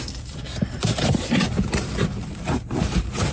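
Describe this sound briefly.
Handling noises.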